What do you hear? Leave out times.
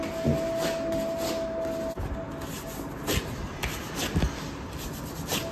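Paper wax strip being rubbed down onto a waxed leg by hand, a run of soft rubbing and rustling strokes.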